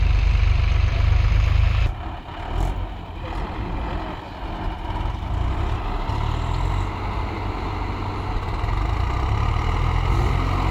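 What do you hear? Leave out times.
Swaraj farm tractors' diesel engines running steadily and low in wet sand.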